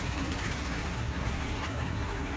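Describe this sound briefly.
Boat engines running with a steady low rumble.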